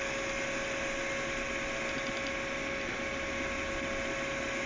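Anet A8 3D printer printing: its stepper motors whine steadily as the hotend moves back and forth over the bed, under the whir of its cooling fans.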